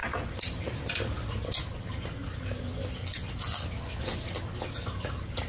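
Close-up eating sounds of rice and meat curry eaten by hand: chewing with a string of short, irregular wet clicks and smacks.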